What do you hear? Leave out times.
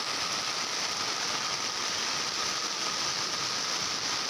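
Heavy rain pouring down onto a flooded street, with runoff water rushing across the road; a steady, even hiss of rain and water.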